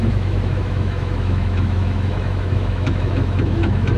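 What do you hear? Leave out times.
Excavator's diesel engine running steadily under load, heard from inside the cab, with a whine that rises and falls as the boom and bucket move.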